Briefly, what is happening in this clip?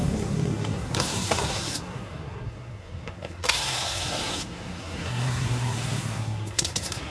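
Electric precision screwdriver whirring in several short runs as it backs out the screws under a laptop keyboard, with small metal screws clicking and scraping in between.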